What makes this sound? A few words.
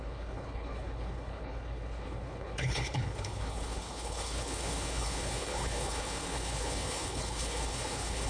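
hum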